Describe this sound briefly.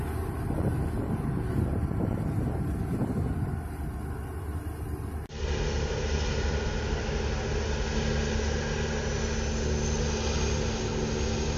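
Offshore pedestal crane's machinery running as a steady drone of several low hums.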